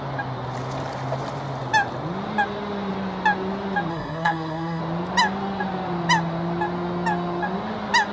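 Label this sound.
bird calls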